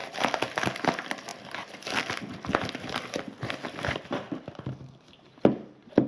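Plastic-covered padded paper mailer crinkling and tearing as it is pulled open by hand, a dense crackle for about four seconds. Then it goes quieter, and two sharp knocks come near the end as a small cardboard box is put down on a table.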